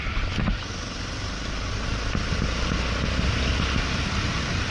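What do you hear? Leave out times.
Motorcycle engine running under way on a rough gravel track.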